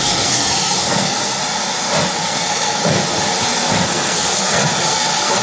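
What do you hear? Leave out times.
GWR 0-6-0 steam locomotive No. 3205 hauling a passenger train past, with steady hissing and rhythmic exhaust and rail noise.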